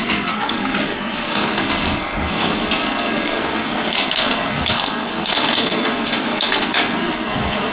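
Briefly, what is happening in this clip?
Typing on a computer keyboard.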